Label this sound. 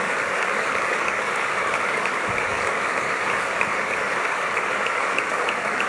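audience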